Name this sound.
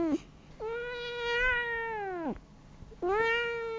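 cat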